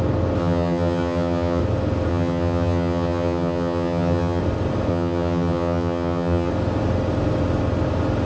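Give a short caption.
Robin DR400 light aircraft's piston engine and propeller droning steadily in flight, heard from inside the cockpit, with a constant hum running through the drone.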